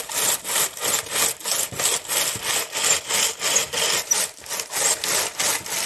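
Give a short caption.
Hand-operated groundnut shelling machine at work.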